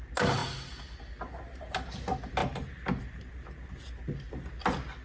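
Hands working at a classic Mini's distributor: a sharp plastic-and-metal click about half a second in, then a run of small clicks and taps, and another sharp knock near the end.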